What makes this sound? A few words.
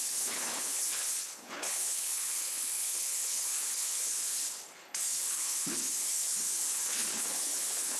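paint sprayer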